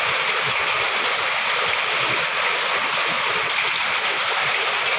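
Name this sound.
rain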